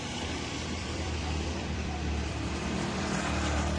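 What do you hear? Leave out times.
Street traffic.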